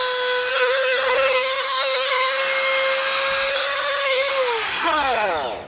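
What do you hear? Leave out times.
Compact trim router running at full speed with a steady high whine while cutting a circle in MDF board on a circle-cutting jig.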